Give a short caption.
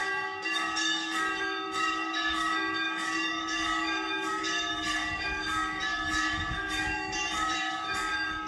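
Temple bells rung without a break for aarti.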